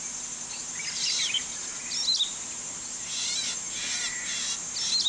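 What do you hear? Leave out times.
Dawn chorus: birds calling in short bursts of chirps and trills, some spells busier than others, over a steady high-pitched insect drone.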